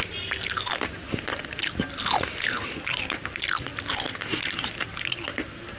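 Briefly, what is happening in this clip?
Close-miked chewing and wet mouth sounds of a person eating rice and fish curry by hand, with many small irregular clicks and smacks.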